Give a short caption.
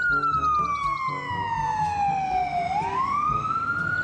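Ambulance siren wailing.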